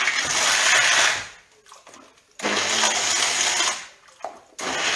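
Electric blender run in three short bursts of a second or so each, whirring as it purées fish broth with small fish, fish heads and bones in it.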